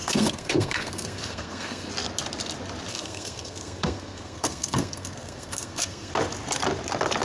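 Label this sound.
compost stirring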